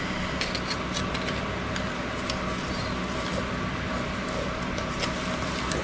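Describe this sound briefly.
Small metallic clicks and clinks as old brake pads are worked out of a motorcycle's Brembo front brake caliper.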